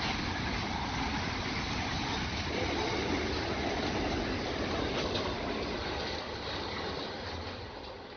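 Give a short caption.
SCT freight train's wagons rolling past at speed: a steady loud rumble of wheels on rail with clatter and a thin high wheel squeal.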